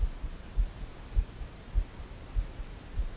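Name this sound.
thumps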